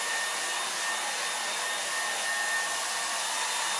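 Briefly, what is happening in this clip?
Handheld dryer blowing steadily on a small dog's wet coat: a rush of air under a motor whine held on one high pitch.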